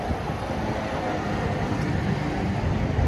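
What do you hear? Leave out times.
Town street ambience.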